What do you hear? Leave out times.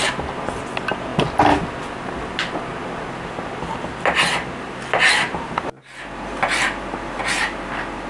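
Kitchen knife slicing tomatoes on a plastic cutting board.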